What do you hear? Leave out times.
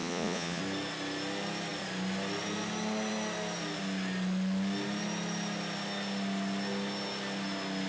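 1949 Ford F1 pickup's 1200 hp twin-turbo diesel doing a burnout, revving up and down over and over as the rear tyres spin.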